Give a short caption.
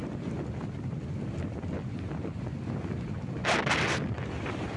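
Wind buffeting the microphone: a loud, steady low rumble.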